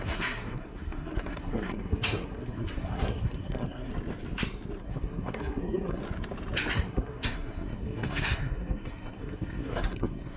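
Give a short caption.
Wind rushing over the microphone and an alpine mountain coaster cart's wheels rumbling along its tubular steel rails, with frequent short, sharp clacks as it runs.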